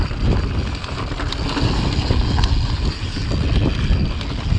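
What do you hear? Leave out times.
Wind buffeting the action-camera microphone while a mountain bike rolls along a dirt singletrack, with tyre noise and scattered knocks and rattles from the bike over bumps.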